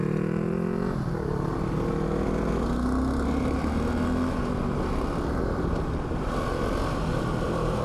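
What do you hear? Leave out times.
Suzuki V-Strom 250 motorcycle engine running under a rider in hairpin bends. Its pitch climbs several times as the throttle opens and drops sharply at gear changes and when the throttle is closed, over a steady low rumble.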